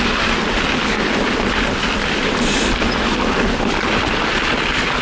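Mountain bike riding over rough trail: wind noise on the microphone over a steady rumble, with frequent short knocks and rattles.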